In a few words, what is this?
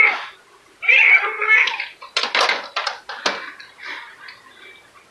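cat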